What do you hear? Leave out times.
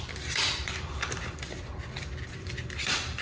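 A product box and its packaging being handled and opened: light ticks and rustles.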